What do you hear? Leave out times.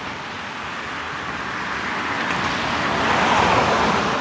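Road traffic.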